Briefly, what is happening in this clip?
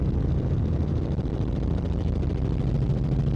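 Helicopter in flight: a loud, steady engine and rotor drone with a constant low hum.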